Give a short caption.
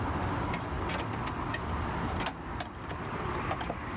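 A screwdriver prying and scraping at the rusty pressed-steel tabs of a toy truck's body and frame, with sharp metal clicks.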